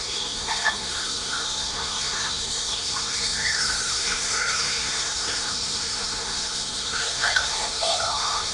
near the Gwangju Art Museum - near the Gwangju Museum of Art
Buk-gu, Gwangju, South Korea